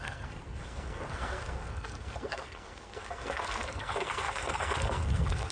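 Wind rumbling on the microphone over lapping river water, with short splashes from about halfway in as a hooked Arctic char thrashes at the surface.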